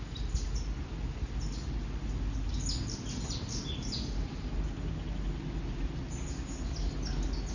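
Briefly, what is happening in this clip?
Small birds chirping and twittering in quick high bursts over a steady low background rumble.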